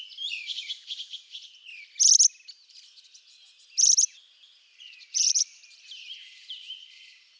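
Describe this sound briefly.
A group of small songbirds twittering and chirping without pause, high-pitched.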